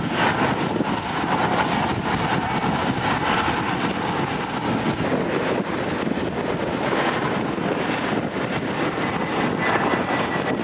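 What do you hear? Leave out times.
Jet engines of a Ryanair Boeing 737 running at low power as it taxis, a steady rushing engine noise with wind gusting on the microphone.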